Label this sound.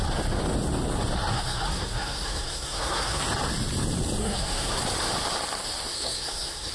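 wind noise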